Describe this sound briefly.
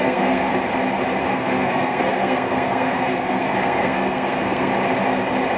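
Milling machine running steadily with a continuous hum, its tilted cutter taking a cut in steel while the rotary table turns the work to form a spherical socket.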